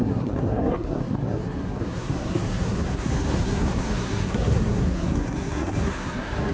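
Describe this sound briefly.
Wind rushing over the microphone of a bike-mounted camera while riding, a loud, steady low rumble that rises and falls a little with the ride.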